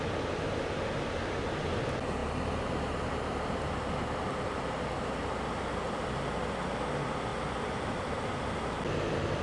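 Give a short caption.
Car cabin noise while driving.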